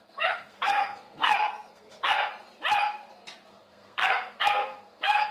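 Saint Bernard puppy barking: about eight barks in three quick bursts, starting about half a second in.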